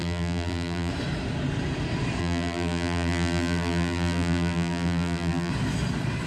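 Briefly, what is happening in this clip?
Freight cars of a CSX manifest train rolling past: a steady rumble of steel wheels on the rails, heard from inside a car.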